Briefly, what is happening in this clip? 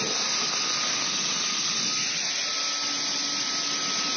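Electric drill boring holes into wood.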